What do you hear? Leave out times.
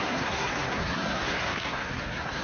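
Small waves lapping on a pebbly lakeshore.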